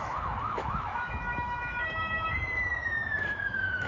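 Emergency-vehicle siren: a quickly warbling tone for about the first second, then a long tone gliding steadily down in pitch through the second half.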